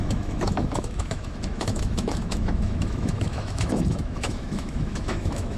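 Freshly landed mahi-mahi thrashing on the boat deck: a rapid, irregular run of knocks and slaps over a steady low rumble.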